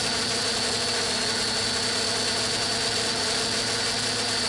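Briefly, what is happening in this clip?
DJI F450 quadcopter's brushless motors and propellers buzzing loudly, heard from the camera mounted on the quad, with a steady high whine that drifts slightly lower.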